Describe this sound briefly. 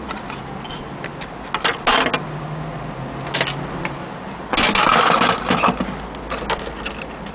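Metal parts of an antique longcase clock clinking and jangling as they are handled.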